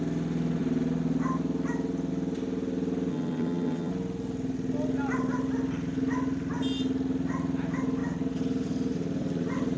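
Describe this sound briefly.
Engine of a homemade Lamborghini replica idling steadily, with short high chirps now and then over it.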